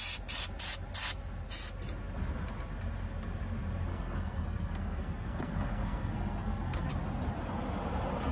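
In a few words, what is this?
spray can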